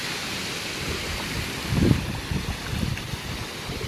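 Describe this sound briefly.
Waterfall pouring from a cliff into the sea, a steady rushing hiss, with occasional low thumps and splashes from kayak paddling.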